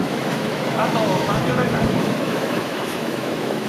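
Steady outdoor background noise with faint voices.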